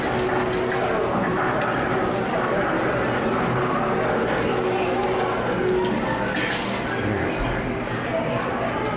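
Plantain slices frying in hot oil in a small pan on a gas stove, sizzling and crackling steadily.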